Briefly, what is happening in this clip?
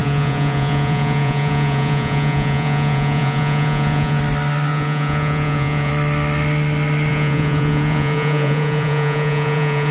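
10 hp Evinrude long-shaft outboard motor running under way, pushing the pontoon boat.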